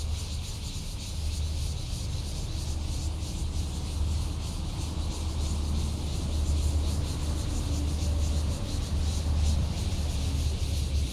埔頂公園, Daxi Dist., Taoyuan City - next to the highway
next to the highway, Traffic sound, In the park, Cicadas
Taoyuan City, Taiwan, 25 July